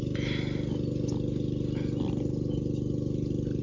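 A steady low drone of a running motor, even in pitch throughout, with a brief higher sound about half a second in.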